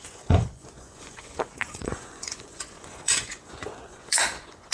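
An aluminium drink can being handled and opened: a low thump near the start, a few small clicks, then sharp cracks with short hisses in the second half as the tab is pulled and the carbonation escapes.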